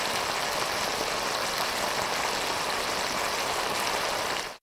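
Steady hiss of room ambience with no distinct events, cutting off suddenly near the end.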